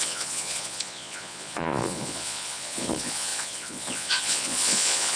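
Straw bedding rustling as a hand handles a dead hen, with one sharp thump about one and a half seconds in; chickens cluck faintly in the background.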